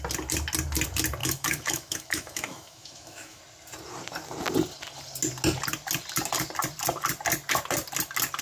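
Fork beating raw eggs and spices in a bowl, its tines clicking rapidly against the bowl's side at about four or five clicks a second, with a short lull of about a second near the middle.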